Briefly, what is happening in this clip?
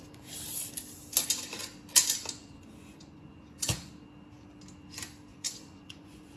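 Steel tape measure being pulled out and laid against an aluminium extrusion rail.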